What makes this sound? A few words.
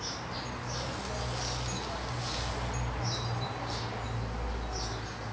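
boiling water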